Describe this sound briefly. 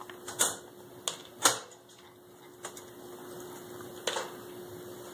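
A Siamese cat pawing at and eating dry kibble softened in water in a ceramic bowl.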